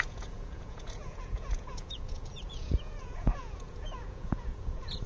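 A group of baby chicks peeping, with many short high chirps and some lower sliding calls. Three sharp knocks come in the middle and are the loudest sounds.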